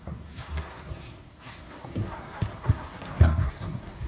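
Footsteps on a hard floor and an interior door being opened, a run of irregular thumps and clicks with the loudest thump about three and a half seconds in.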